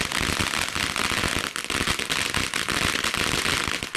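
Ground fireworks fountain spraying crackling sparks: a rapid, continuous run of small sharp pops and crackles.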